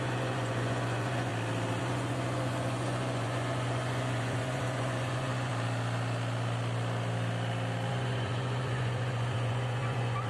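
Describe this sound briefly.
Diesel engine of an Antonio Carraro TRX 7400 compact tractor running steadily at an even speed, with a constant low hum.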